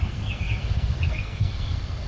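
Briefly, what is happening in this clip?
Birds calling in a string of short, repeated chirps, over a steady low rumble of trail camera microphone noise.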